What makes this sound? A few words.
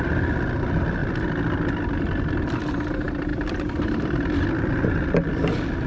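boat motor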